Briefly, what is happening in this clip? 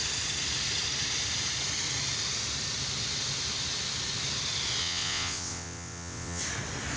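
A loud, steady hiss of a pressurised jet.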